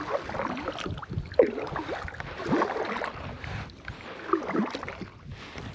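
Kayak paddling: the paddle blades dip into the lake and splash, and water drips off them, in several uneven strokes.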